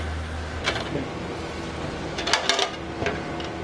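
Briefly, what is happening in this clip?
Milky liquid pouring and splashing into stainless steel containers.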